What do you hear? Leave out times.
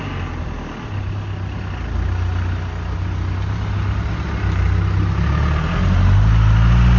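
A JR E217 series electric train passes close by.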